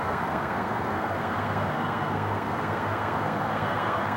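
Steady jet engine rumble from a Boeing 757 on its landing approach with gear down, heard from the ground as the plane descends out of sight.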